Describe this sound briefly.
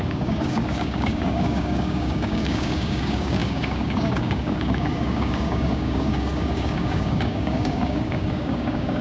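Tracked excavator travelling on pavement: its diesel engine running under load, with the steel tracks rattling.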